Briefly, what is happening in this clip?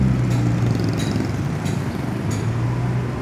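Street traffic over a level crossing: car and motorcycle engines passing.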